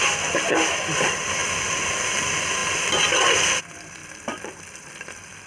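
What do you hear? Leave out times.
Onion-tomato masala sizzling in oil in an aluminium pot while a steel spatula scrapes and clacks against the pot as it is stirred.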